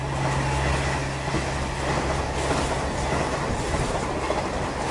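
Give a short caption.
An express train passes at speed behind a WAP-7 electric locomotive.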